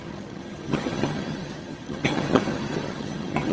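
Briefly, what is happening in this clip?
Norfolk Southern freight train rolling past, its wheels clicking over rail joints under a steady rumble of the cars.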